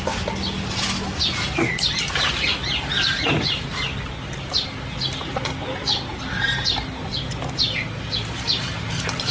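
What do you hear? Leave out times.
Small birds chirping throughout in quick, high, falling notes. A few sharp snips of scissors cut green peppercorn stalks.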